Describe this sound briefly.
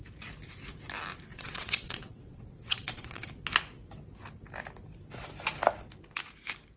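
Paper rustling and crinkling in irregular crackles as a sheet is rolled tightly into a tube by hand.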